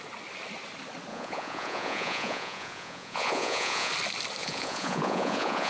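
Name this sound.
waves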